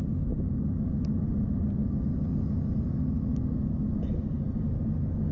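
A steady low rumble, loud throughout, with a few faint ticks.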